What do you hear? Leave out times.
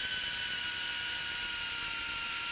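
FPV quadcopter's brushless motors and propellers whining, heard from the drone's own camera.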